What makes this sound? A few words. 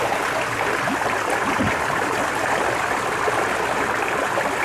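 waterfall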